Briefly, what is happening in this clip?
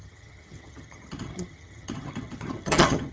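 Metal spoon scraping and knocking against nonstick pans as thick white sauce is scraped from one pan into another.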